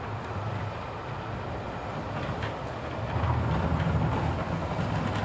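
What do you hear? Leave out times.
Volvo wheel loader plowing snow: its diesel engine runs under load over a rough, steady scraping rumble, with a faint steady whine on top.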